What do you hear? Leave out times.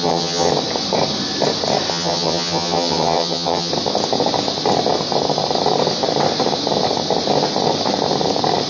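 Steady operating-room background hum with a few sharp clicks of metal surgical instruments, a needle holder and thumb forceps, as an incision is sutured.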